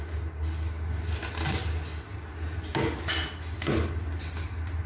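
Cling film being pulled from its roll and handled over a plastic mixing bowl: light crinkling and three sharp knocks of the roll and bowl, over a steady low hum.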